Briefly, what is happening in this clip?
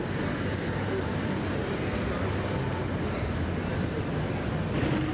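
Steady city traffic noise.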